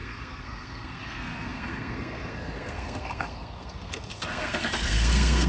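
BMW E39 being cranked on its starter, then firing and running up with a strong low rumble about four and a half seconds in, the key held a moment too long after it catches. The car, which has an intermittent crank-no-start fault, starts this time.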